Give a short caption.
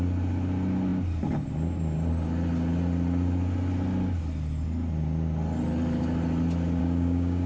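Straight-piped Cummins diesel in a Kenworth C500 pulling up through the gears. The engine note climbs in each gear and drops back at each of about eight shifts, with a high whistle that rises and falls along with it.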